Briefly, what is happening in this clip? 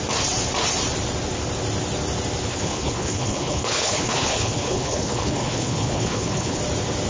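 Blue Elephant ELE2060 ATC CNC router running with a steady high-pitched spindle whine.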